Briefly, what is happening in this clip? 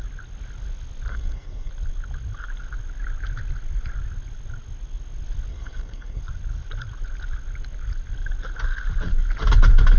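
Kayak being paddled, with repeated paddle strokes and water washing along the hull.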